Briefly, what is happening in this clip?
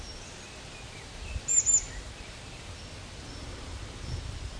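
Small songbirds calling faintly.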